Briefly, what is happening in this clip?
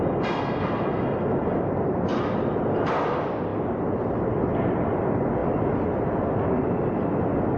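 Loud, steady machinery noise in a ship's steel pumproom.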